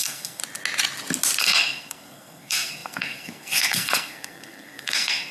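A thin pry tool scraping and clicking between a phone's plastic frame trim and its glued display, with crackling as the display adhesive gives way. It comes in short bursts a second or so apart, with quiet gaps between.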